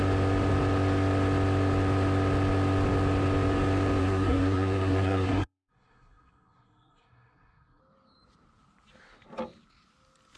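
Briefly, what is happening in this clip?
Small outboard motor running steadily at speed, a constant hum of engine tones with water and wind noise.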